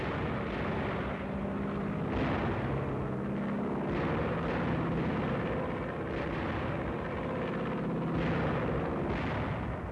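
WWII bomber engines drone steadily on a noisy old film soundtrack, broken by sudden explosions every second or two.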